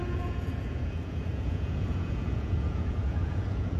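PKP Intercity passenger coaches rolling past with a steady low rumble. A train horn blast dies away about half a second in.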